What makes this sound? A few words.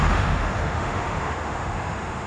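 car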